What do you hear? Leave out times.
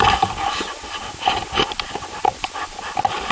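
Steady rushing of wind over a paraglider's harness-mounted camera in flight.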